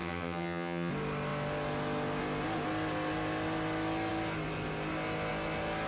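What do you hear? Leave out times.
Porsche Cayman GT4 Clubsport's flat-six engine heard from inside the cockpit, pulling hard at full throttle through the gears.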